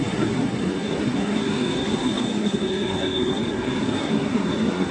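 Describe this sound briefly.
ÖBB night-train passenger coaches rolling steadily past on the track, with a continuous rumble and thin high wheel squeals that drift in pitch.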